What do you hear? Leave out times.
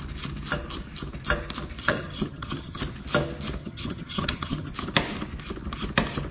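Hand ratchet wrench clicking in quick runs as a fastener is turned, with light metal clinks.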